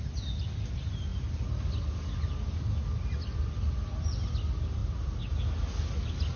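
Outdoor ambience: a steady low rumble with faint, scattered bird chirps, and a few brief clicks near the end.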